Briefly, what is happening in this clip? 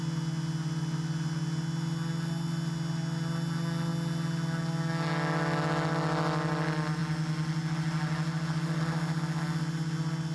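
Camera drone's motors and propellers humming steadily and loudly, heard from its onboard camera.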